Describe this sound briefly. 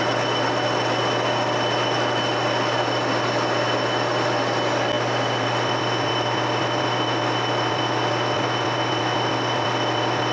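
Metal lathe running under power, spinning a shaft in its four-jaw chuck while a pointed tool undercuts the worn section: a steady machine hum with several steady high tones.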